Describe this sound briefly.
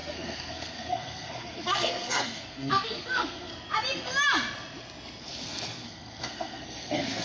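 Pool water splashing and sloshing as people wade and play in it, mixed with children's high-pitched voices and shouts.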